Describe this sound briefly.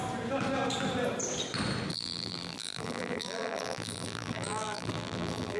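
A basketball being dribbled, bouncing repeatedly on an indoor gym floor, with voices carrying through the hall.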